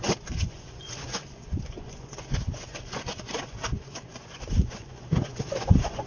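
Bubble wrap crinkling and rustling in quick irregular crackles as it is pulled off a cardboard box, with a few dull thumps of the box being shifted in the second half.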